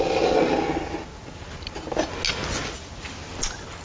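Pencil drawn along a ruler across a canvas: one soft, scratchy stroke lasting about a second, followed by a few light clicks and taps.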